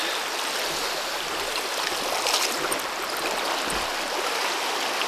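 A fast river rushing steadily over a choppy riffle.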